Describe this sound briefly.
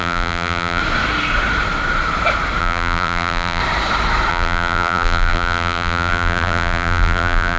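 Wind rushing over the microphone of a moving motorcycle, with the engine and road noise running underneath.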